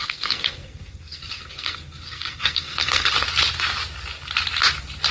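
Plastic bubble wrap crinkling and crackling as hands grip and press a wrapped parcel, in irregular bursts, with one sharper, louder crackle a little before the end.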